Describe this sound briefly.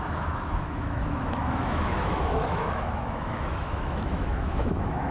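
Road traffic, vehicles swelling past one after another over a steady low rumble.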